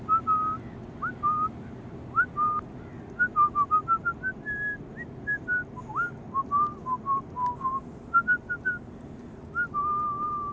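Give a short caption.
A person whistling a wandering tune, one clear note at a time with short glides between notes, over a faint low background rumble.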